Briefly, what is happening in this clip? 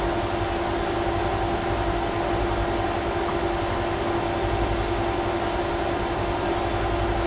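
Steady machine hum with one strong constant tone, like a fan or electrical bench equipment running.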